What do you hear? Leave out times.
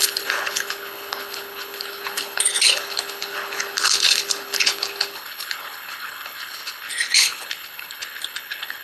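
Table knife clinking and scraping against a ceramic plate, among scattered small clicks and taps of handling at the table, with a few sharper clinks.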